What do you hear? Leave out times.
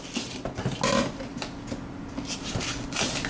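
A knife blade slitting and scraping along the taped top flap of a cardboard box.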